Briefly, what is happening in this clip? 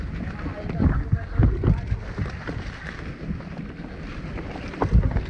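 Mountain bike riding down a rough dirt trail: steady rush and rattle of the bike over the ground.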